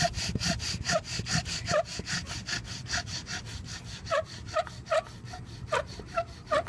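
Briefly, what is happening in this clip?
Bow drill in use.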